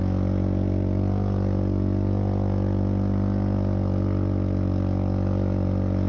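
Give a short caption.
Linhai 400S Dragonfly ATV engine running at a steady speed.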